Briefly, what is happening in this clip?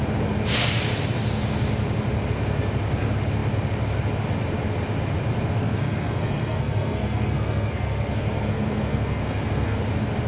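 Inside a NABI 416.15 transit bus, its Cummins ISL9 inline-six diesel engine runs steadily under road noise. Two short hisses of air come from the bus's air system.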